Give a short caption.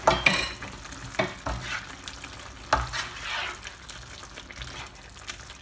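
Beef and tomato masala sizzling in a frying pan while a spoon stirs and scrapes through it. The strokes are irregular.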